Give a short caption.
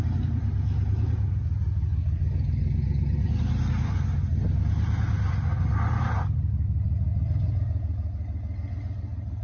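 Buick 455 V8 engine running as the car is driven.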